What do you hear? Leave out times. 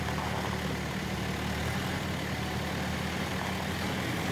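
Diesel engines of a farm tractor and a propane delivery truck running steadily while the tractor tows the truck out of a soft shoulder.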